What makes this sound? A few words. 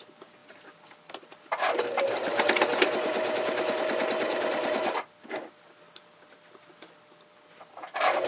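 sewing machine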